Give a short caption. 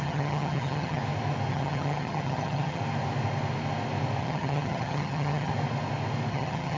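Steady low mechanical hum of a kitchen appliance or fan.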